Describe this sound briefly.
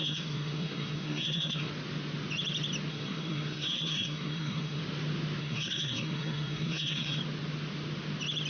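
Barn owl owlets calling in the nest box.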